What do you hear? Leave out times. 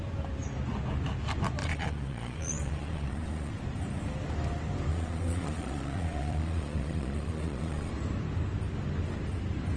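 Busy street noise.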